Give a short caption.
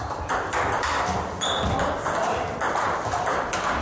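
Table tennis rallies: ping-pong balls clicking off rubber-faced paddles and bouncing on the tables in a quick, irregular patter, with more than one table in play.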